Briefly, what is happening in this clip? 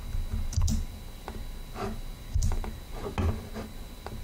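Computer mouse clicking a few times, three of the clicks sharper than the rest, with fainter ticks between.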